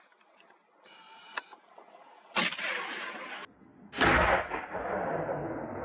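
Two gunshots about a second and a half apart, each followed by a long fading echo; the second has the longer tail.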